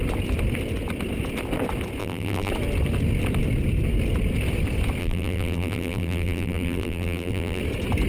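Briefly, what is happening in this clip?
Mountain bike rolling down a dry dirt singletrack: a steady rumble of tyres and rushing air.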